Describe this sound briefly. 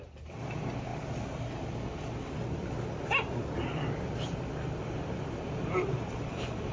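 Puppies whimpering and yipping.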